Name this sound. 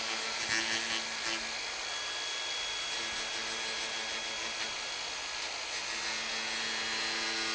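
angle grinder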